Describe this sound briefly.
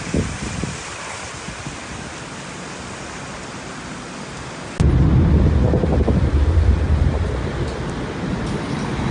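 Wind rumbling on the microphone in uneven gusts, over small waves at a sandy shoreline.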